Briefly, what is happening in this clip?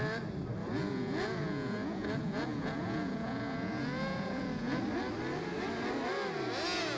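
Several racing motorcycle engines running at once, revving up and backing off over and over, so their pitch keeps rising and falling with throttle and gear changes.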